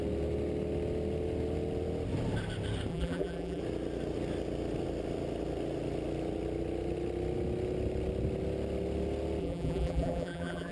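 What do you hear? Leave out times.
Racing kart engine heard onboard at full race pace.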